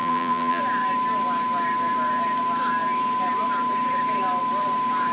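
One long, steady, high-pitched alert tone on a fire dispatch radio channel, with faint radio talk beneath it, sounding ahead of a dispatcher's announcement.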